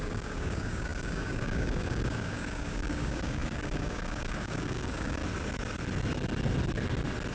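Motorcycle engine running steadily at cruising speed while the bike is ridden, mixed with a loud low wind rumble over the microphone.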